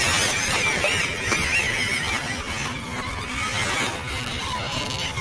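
Small electric motor and gearbox of an MN99 1/12-scale Defender RC crawler whining, the pitch wavering as throttle and load change. Its tyres rustle over dry leaves and soil.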